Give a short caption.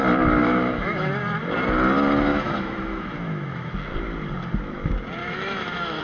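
2014 Honda CRF250R's single-cylinder four-stroke engine, recorded on board while riding a motocross track.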